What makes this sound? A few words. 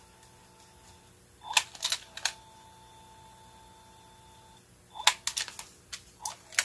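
cassette player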